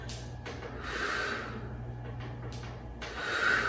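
A woman breathing hard during a Pilates exercise: two audible breaths about two and a half seconds apart, with a few light clicks between them.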